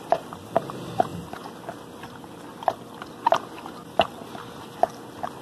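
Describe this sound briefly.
Wet clicking mouth sounds of a Border Collie mother licking and chewing at her newborn puppy and its birth sac.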